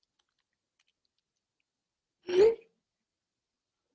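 A single short vocal sound from a person, under half a second long with a brief upward lift in pitch, about two and a half seconds in; otherwise quiet.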